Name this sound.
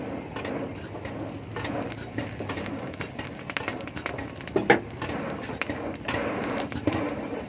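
hammer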